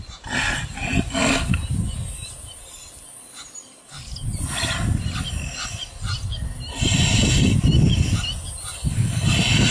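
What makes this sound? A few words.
lion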